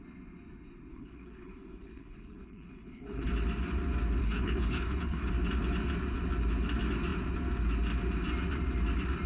Praha, Park Karlov
contact mic recording of scaffold connected to bridge